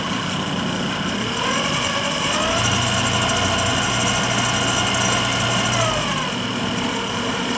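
Shimano Dendoumaru Beast Master 9000 electric fishing reel's motor running as it winds line onto the spool. Its whine rises in pitch about one and a half seconds in as the speed lever is pushed up, holds steady, and drops back down about five and a half seconds in.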